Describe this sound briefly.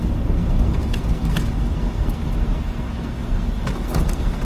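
Vehicle driving on a snow-packed road, heard from inside the cabin: a steady low engine and tyre rumble whose engine note rises and falls a few times with speed, with a few faint clicks.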